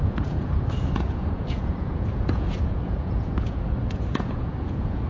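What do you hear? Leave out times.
Tennis balls being struck with rackets and bouncing on the court: sharp pops at irregular intervals.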